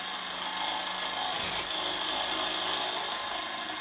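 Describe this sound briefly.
Milling machine running.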